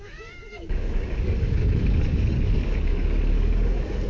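A brief pitched call, meow-like and rising and falling, in the first second. Then, from about a second in, outdoor street noise with car traffic and a heavy low rumble.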